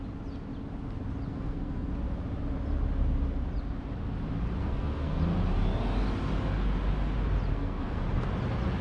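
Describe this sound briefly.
Road traffic at an intersection: cars running and passing, growing louder as the road gets nearer.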